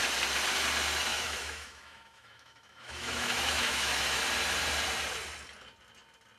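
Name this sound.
quilting machine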